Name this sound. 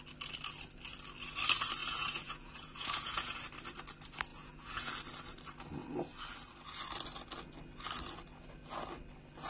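crunchy snack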